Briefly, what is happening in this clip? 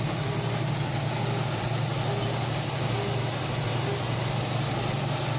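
Roll-to-roll paper lamination and slitting machine running, a steady low mechanical hum from its drive and rollers.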